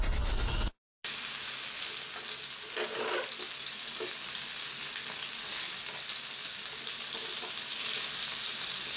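A loud intro sound that cuts off about half a second in, then masala-coated chicken pieces sizzling steadily in hot oil in a pan, with a few scrapes of a spatula stirring them.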